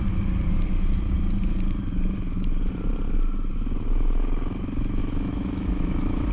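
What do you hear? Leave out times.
Motorcycle engine running steadily while riding along a rough dirt road.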